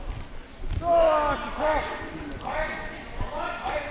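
Curlers' voices calling out across the ice, a few short shouted calls with gaps between them, over the background hiss of the rink.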